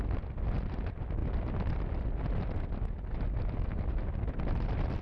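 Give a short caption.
Wind buffeting the microphone of a camera held out of an open window of a moving passenger train, over the train's running noise.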